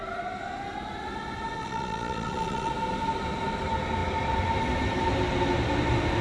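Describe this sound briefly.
Berlin S-Bahn class 481 electric train departing.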